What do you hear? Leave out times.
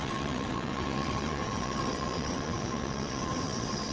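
N700-series Shinkansen train pulling into the station: a steady rush of running and wheel noise as the cars slide past.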